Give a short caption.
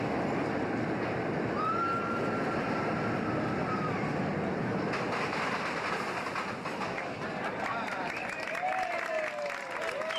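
Roller coaster train running on its track with a steady, heavy rumble, while the riders scream several times in long held cries.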